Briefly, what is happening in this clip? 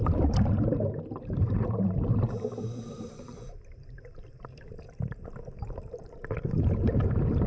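Scuba diver breathing through a regulator underwater.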